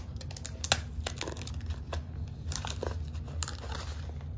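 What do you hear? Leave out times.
Fingers picking at and peeling tape off the rim of a clear plastic deli-cup lid.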